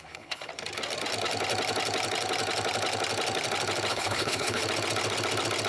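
Electric sewing machine with a walking foot topstitching a fabric strap: quiet at first, it starts about half a second in, picks up speed, then runs steadily with a rapid, even stitching rhythm.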